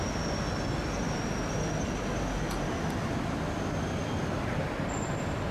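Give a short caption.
Keikyu electric train approaching slowly over a steel truss bridge: a steady low rumble.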